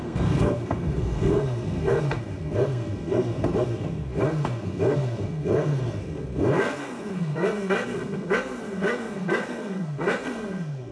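Kawasaki Z900's inline-four engine through a large Villain C36 exhaust, revved in quick repeated throttle blips. The pitch rises and falls about twice a second, starting about half a second in.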